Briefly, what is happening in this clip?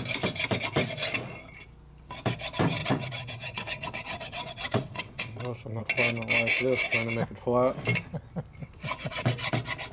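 Hand file rasping in quick back-and-forth strokes across the gasket face of a 1965 Harley-Davidson 4-speed transmission case, filing down high spots to make the surface flat. The filing stops briefly a few times.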